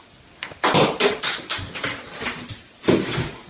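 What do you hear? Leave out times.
Sharp clicks and clatters of a small hard toy on a hardwood floor.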